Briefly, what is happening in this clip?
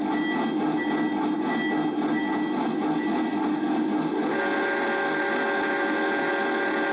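Lionel AC-9 2-8-8-4 O-gauge model steam locomotive's TMCC sound system running: Dyna Chuff steam chuffing with a bell ringing evenly.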